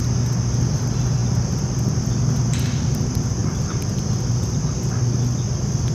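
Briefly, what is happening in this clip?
Steady, high-pitched drone of a background insect chorus, over a faint low hum.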